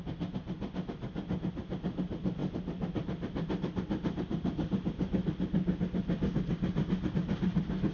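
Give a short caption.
A steam train approaching, its running sound with a fast, dense beat growing steadily louder.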